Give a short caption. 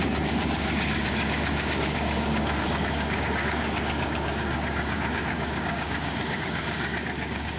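A pair of diesel locomotives runs hard as it hauls an express train past.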